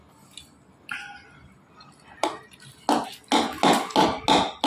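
Metal spatula scraping and knocking against a metal kadhai as paneer sabzi is served out: about six quick, sharp strokes in the second half.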